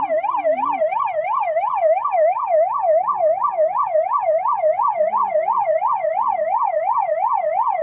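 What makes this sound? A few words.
ambulance siren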